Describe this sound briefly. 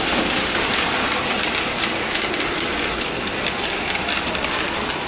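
Model trains running on a layout: a soft rattle of wheels with many light clicks over the rail joints, slowly fading.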